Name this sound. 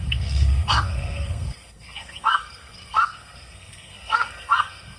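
animal call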